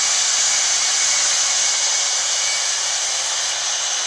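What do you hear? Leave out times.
Sawmill band saw ripping a wooden plank as it is fed by hand: a loud, steady, high-pitched noise of the running blade cutting through the wood.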